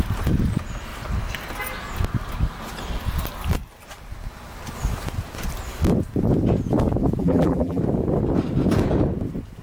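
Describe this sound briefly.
Keys jingling and a padlock clicking and rattling against the metal latch of a corrugated roll-up storage unit door, over a steady low rumble.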